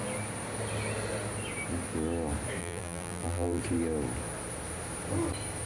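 A steady, high-pitched insect chorus trilling without a break. Around the middle come a few short, low vocal sounds.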